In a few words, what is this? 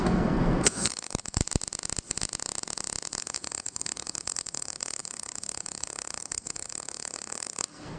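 MIG welder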